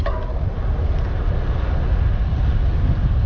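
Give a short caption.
Wind buffeting the microphone and road noise from a moving bike, a steady low rumble.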